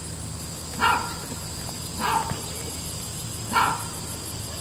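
A dog barking, single short barks about every second and a half, over a steady high-pitched insect chorus.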